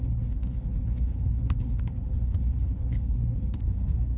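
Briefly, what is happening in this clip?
Steady low server-room drone with a faint high whine, under irregular computer keyboard typing clicks.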